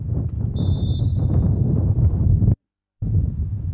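Wind buffeting the microphone as a steady low rumble, with a short, high referee's whistle blast about a second in. The sound cuts out completely for under half a second near the three-second mark.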